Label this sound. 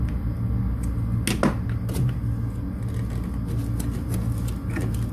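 wire clip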